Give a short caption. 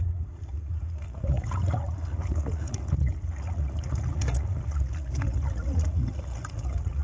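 Muffled underwater sound picked up by a submerged camera.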